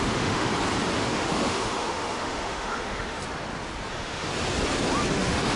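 Rough storm surf washing onto the shore, a dense steady wash that eases a little in the middle and swells louder again near the end, with wind buffeting the microphone.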